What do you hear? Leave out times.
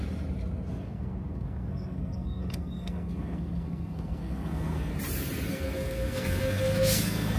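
Motorcycle engine running steadily under wind and road noise while riding along a highway.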